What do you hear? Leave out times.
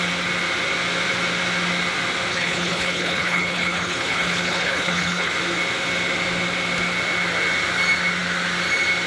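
Makino MAG3.EX five-axis horizontal machining centre milling with its 174 HP spindle under coolant: a loud, steady machining drone with a strong low hum that wavers slightly and a fainter higher whine above it.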